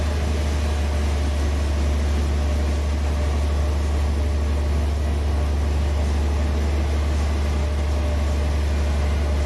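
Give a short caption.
Large vertical band sawmill running with a steady, loud low drone as its blade cuts through a giant log fed on the carriage.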